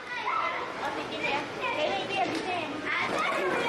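Children's voices talking and calling out, fairly faint, over steady background noise.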